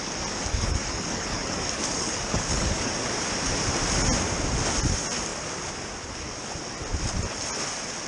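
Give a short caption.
Grade 3 whitewater rapids rushing around a kayak, with water splashing onto the bow-mounted camera.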